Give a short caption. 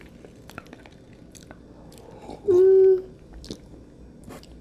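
Soft, close-up chewing of marshmallow Peeps.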